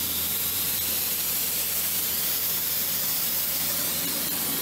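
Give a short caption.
The 1992 LeRoi 185 air compressor's John Deere four-cylinder diesel running steadily while compressed air blows out with a loud hiss.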